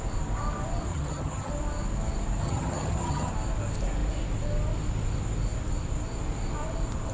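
Crickets chirping at dusk: one high, steady trill, with another insect pulsing in an even, quick rhythm just below it, over a low background rumble.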